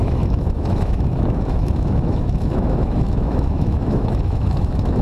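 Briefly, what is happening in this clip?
Wind buffeting the microphone as a mountain bike rolls fast down a gravel double-track, with a steady low rumble from the tyres and scattered small clicks and rattles from the bike over stones.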